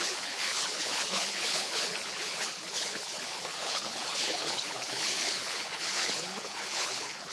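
Steady outdoor ambience: an even high hiss with faint, unintelligible voices in the background.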